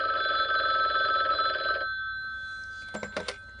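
Telephone bell ringing once for about two seconds, its ring dying away over the next two seconds, followed by a few sharp clicks as the call is answered.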